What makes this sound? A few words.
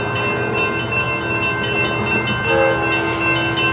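train horn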